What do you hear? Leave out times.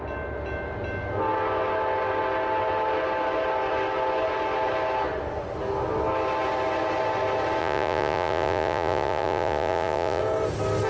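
Nathan K5LA five-chime air horn on an Amtrak P42DC diesel locomotive sounding for a grade crossing: long blasts with one short one, a chord of several tones. The last blast drops in pitch as the three locomotives pass, over a growing low diesel rumble and wheel noise.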